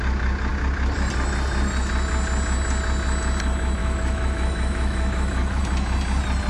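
Rollback tow truck's engine running with a steady low throb while its hydraulic winch pulls a car up the tilted bed. A steady high whine from the hydraulic system comes in about one and a half seconds in.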